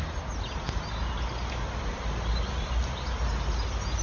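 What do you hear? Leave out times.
Outdoor background noise.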